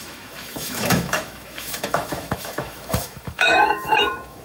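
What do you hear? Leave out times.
A ceramic mug being handled and put into a microwave.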